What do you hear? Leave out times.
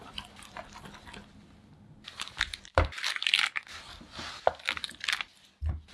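Baking paper crinkling and crackling as it is folded and creased by hand, with a couple of dull thumps.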